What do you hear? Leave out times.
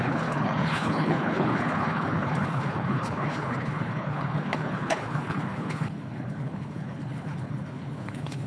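Steady outdoor background noise, a hiss with a low hum under it, with a few faint taps scattered through.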